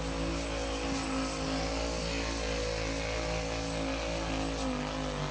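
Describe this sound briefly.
2001 Chevy Silverado's Duramax V8 turbo-diesel running at full throttle under heavy load while dragging a pulling sled.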